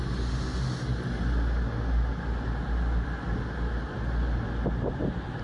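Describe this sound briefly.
Trains running at a station platform with a steady low engine rumble and hum.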